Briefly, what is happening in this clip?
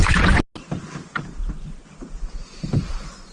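Canoe being paddled: loud wind buffeting the microphone over the splash of paddle strokes.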